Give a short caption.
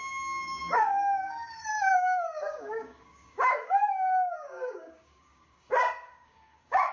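A dog howling in long, wavering notes.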